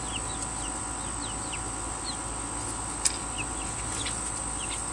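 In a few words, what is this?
chicken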